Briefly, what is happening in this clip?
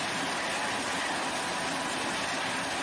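ZZS SC1680 horizontal hammer mill running, shredding scrap steel paint buckets: a loud, steady noise of metal being crushed, without letup.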